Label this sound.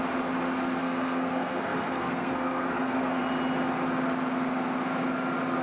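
forklift engine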